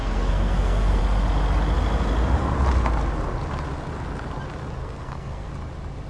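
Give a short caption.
Pickup truck engine running.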